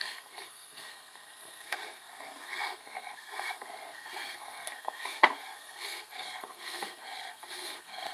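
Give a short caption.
Foot-powered pole lathes turning green wood.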